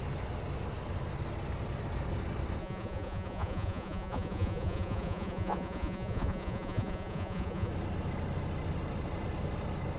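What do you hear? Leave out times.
A combine's diesel engine running at a steady idle: an even, low hum that holds unchanged.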